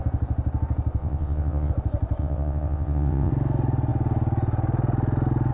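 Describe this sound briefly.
Italika RC200's 200cc single-cylinder four-stroke engine running at low speed with an even pulsing exhaust beat.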